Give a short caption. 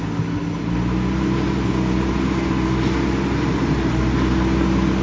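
JCB backhoe loader's diesel engine running steadily as the machine works.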